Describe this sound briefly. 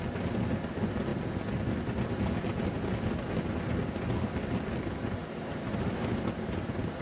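Steady wind rush over the microphone while a Honda Gold Wing 1800 motorcycle cruises at road speed, its flat-six engine running underneath.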